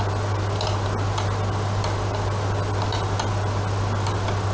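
Steady low hum of room tone with a few faint, scattered clicks.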